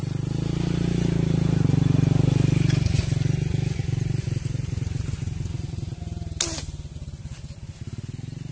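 A motorcycle engine running past, growing louder to a peak about one and a half seconds in and then fading away. A single sharp click cuts in about two-thirds of the way through.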